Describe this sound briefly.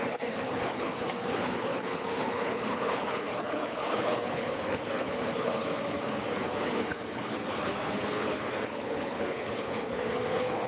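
A field of Legends race cars at speed, their Yamaha four-cylinder motorcycle engines running at high revs together. It is a steady, loud drone of several overlapping engine notes that rise and fall as the cars lap the oval.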